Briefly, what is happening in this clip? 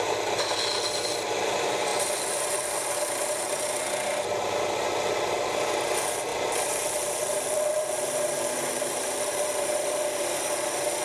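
Homemade wood lathe running, driven by an electric motor through a belt, while a hand-held turning tool cuts a small spinning wooden piece: a steady scraping rasp of the cut over a faint steady hum of the machine.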